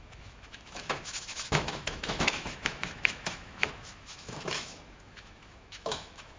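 Crumbly gray lumps tipped out of a metal pan onto a concrete surface: a run of small clatters and scrapes, with a single knock near the end.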